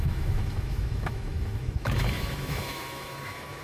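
Low steady rumble, then about halfway through a car's electric side window is switched on: a sudden thump as the motor starts, followed by a steady whine while the glass lowers.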